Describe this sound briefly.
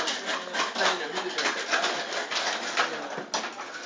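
Young children babbling, cooing and chattering over one another, with adults talking under them and scattered light clicks and knocks throughout.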